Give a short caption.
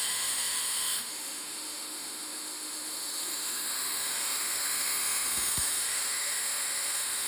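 Belt grinder running, its abrasive belt grinding the bevel into a steel knife blank cut from an antique sawmill blade, held in a bevel-grinding jig: a loud steady grinding hiss over the motor's hum.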